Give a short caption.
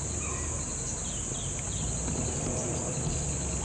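Steady, high-pitched insect chorus shrilling without a break, with short chirps over it early on and a few sharp clicks.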